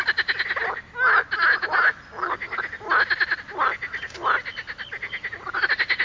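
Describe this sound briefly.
A chorus of frogs croaking in a pond: many rapid, overlapping calls.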